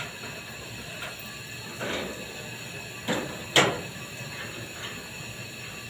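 Steady hiss of a liquid oxygen transfer from a tanker trailer, broken by three sharp metallic knocks about two, three and a bit, and four seconds in, the last the loudest.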